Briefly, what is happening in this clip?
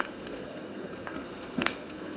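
Irregular small clicks and crackles over a steady hiss.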